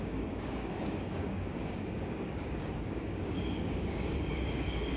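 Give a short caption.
R160A (Alstom-built) New York subway car running between stations, heard from inside the car with the air conditioning off: a steady loud rumble of wheels on rail.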